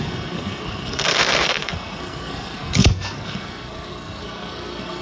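Professional aerial display shell fireworks: a brief hiss, then about three seconds in a single sharp boom with a short low rumble after it.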